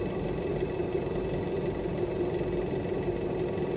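A 1/4 hp bench drill press running steadily, its motor spinning a permanent-magnet wind-turbine generator at about 370 RPM while the generator charges a 24-volt battery and loads the drill. A steady hum with no change.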